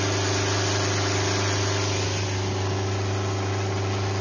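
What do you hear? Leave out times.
Boat engine running steadily at cruising speed, a constant drone.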